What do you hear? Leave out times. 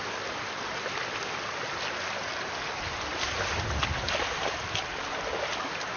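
Steady rush of flowing water.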